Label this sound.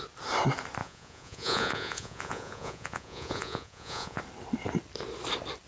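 handling noise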